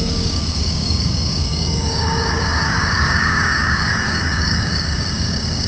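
Night ambience of crickets chirping in a regular pulse over a low rumbling drone, with a soft hiss swelling in about two seconds in.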